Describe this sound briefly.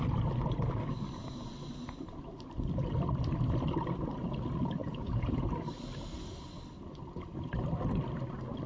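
Scuba diver breathing through a regulator, underwater.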